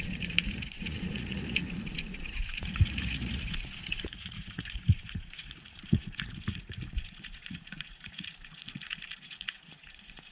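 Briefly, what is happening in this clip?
Underwater ambience recorded below the surface.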